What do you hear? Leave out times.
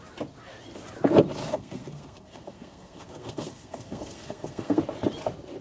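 The 2003 GMC Yukon's plastic air cleaner outlet duct and rubber intake bellows are being handled and pushed back into place by gloved hands. Irregular knocks, clicks and rustles of plastic and rubber sound throughout, with several louder knocks among them.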